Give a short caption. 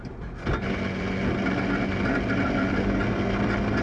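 A roller coaster heard from on board.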